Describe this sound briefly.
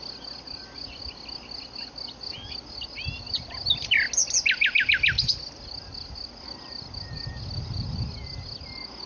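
Common nightingale singing from dense cover.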